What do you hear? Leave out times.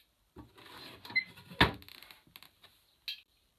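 Wooden-handled hand tools knocking and clattering as a chisel is put away in a wooden tool chest.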